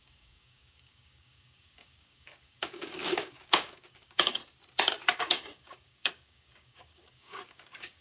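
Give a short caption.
Hard plastic clicks and knocks of an upright vacuum's extension wand and hose being handled and fitted into their onboard holders, in irregular clusters with pauses between. The vacuum's motor is not running.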